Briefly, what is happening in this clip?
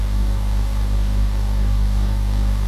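Steady electrical hum and buzz of mains hum in the recording.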